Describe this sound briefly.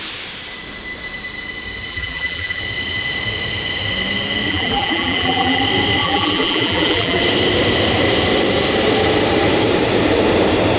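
Stockholm metro train pulling out of the station.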